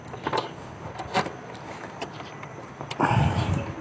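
Scattered light clicks and taps of metal brake-line fittings being handled and threaded into a new brake master cylinder. A louder knock comes just after three seconds in.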